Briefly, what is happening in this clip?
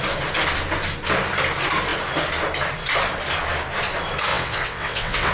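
Hands scrubbing shampoo lather through long wet hair, making faint, irregular wet squishing sounds.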